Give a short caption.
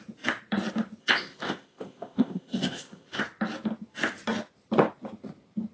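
Kitchen knife cutting small round green eggplants on a wooden cutting board: a quick, irregular run of sharp knocks as the blade goes through each eggplant and hits the board.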